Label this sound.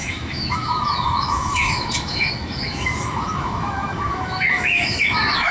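rooster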